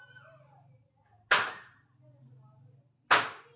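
Two sharp knocks a little under two seconds apart, each ringing out briefly: a block of ice being banged against the hard ledge to break it up for chilling freshly churned butter.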